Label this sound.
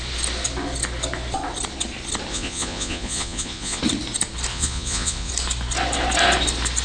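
scissors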